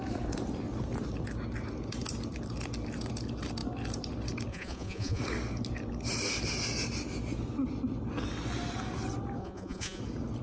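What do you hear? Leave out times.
Serval chewing and biting into a piece of raw quail held in a hand, with irregular sharp crunches scattered through.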